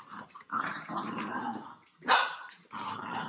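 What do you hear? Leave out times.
Cavalier King Charles spaniels growling and barking in play during a game of tug with a toy: stretches of rumbling growls early on, broken by short sharp barks several times.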